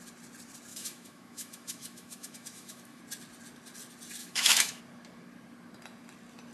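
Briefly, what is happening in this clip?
Dried parsley shaken from a glass spice shaker jar: a quick run of light ticks and rattles.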